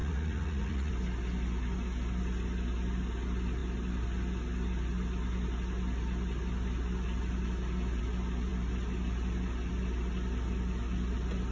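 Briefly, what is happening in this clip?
Steady low mechanical hum, a constant drone with a couple of steady tones above it, unchanging throughout.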